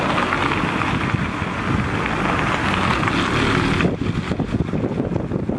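Wind rushing over the microphone, a steady hiss that cuts off suddenly about three and a half seconds in.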